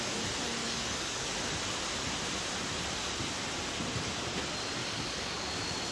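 Steady rushing noise with no pattern or rhythm, with a faint high steady whine joining about five seconds in.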